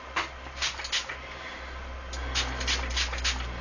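A hand-pump spray bottle misting water in several short spritzes, a few in the first second and a quicker run in the second half, over a faint low hum.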